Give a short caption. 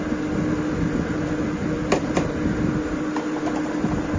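A plastic spatula clicking and scraping against a non-stick wok as sauce simmers and enoki mushrooms are stirred in, over a steady hum.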